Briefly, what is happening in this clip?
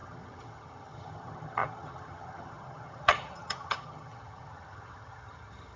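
Small metal parts of a model steam engine connecting rod clicking and clinking as they are fitted together by hand with a hex key and pin. The clicks are sparse and short.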